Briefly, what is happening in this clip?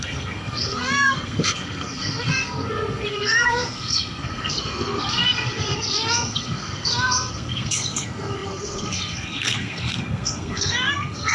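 Many short, high-pitched animal calls in quick succession, some overlapping, each a brief rising-and-falling chirp or mew.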